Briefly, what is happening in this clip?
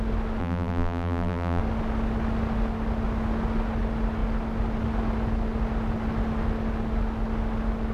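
Steady hum of the Skyhunter's electric pusher motor and propeller at cruise, heard through the onboard camera, under heavy wind rush on the microphone.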